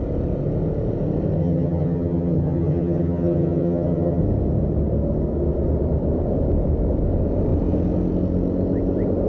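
Steady low rumble of a vehicle driving slowly through town traffic, engine and road noise together, with faint engine tones that climb a little as it picks up speed near the end.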